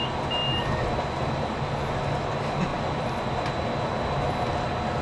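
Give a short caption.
Walt Disney World monorail running along its beam, heard inside the front cab: a steady rumble with a low motor hum and a thin high whine.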